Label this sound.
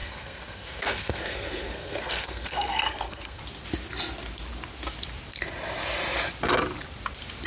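chewing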